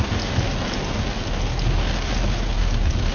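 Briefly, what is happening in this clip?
Heavy rain falling on a car's roof and windscreen, heard from inside the cabin as a steady hiss of drops with a low rumble underneath.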